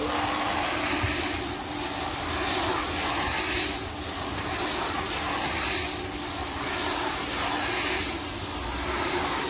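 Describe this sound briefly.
Silage round baler-wrapper running, wrapping a maize silage bale in film.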